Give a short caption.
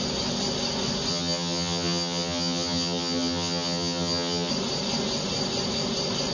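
Connecting-rod small-end bush boring machine running with a steady high-pitched whine over a steady hum.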